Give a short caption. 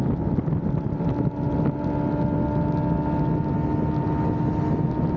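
Kawasaki Ninja 400's parallel-twin engine running at a steady cruise.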